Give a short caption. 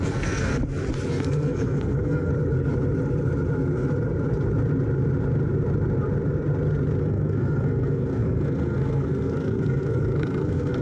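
Gehl corn chopper and a 1941 Farmall H tractor's four-cylinder engine running together as corn stalks are fed through, a steady mechanical drone.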